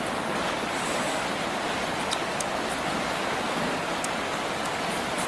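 Fast-flowing river water rushing over rocks, a steady, even rush, with a few faint light clicks.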